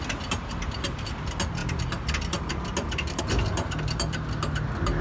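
Steady low rumble of road traffic, with a rapid, irregular run of small sharp clicks and knocks over it.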